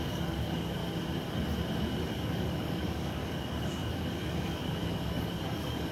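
Steady low mechanical hum with a thin, high steady whine above it, unchanging throughout.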